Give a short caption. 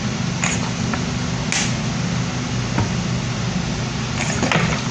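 A steady low mechanical hum with an even hiss, broken by a few faint, irregular clicks.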